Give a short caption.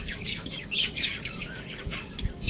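Budgerigars chirping and chattering in quick clusters of short, high calls, with a few low thumps in between.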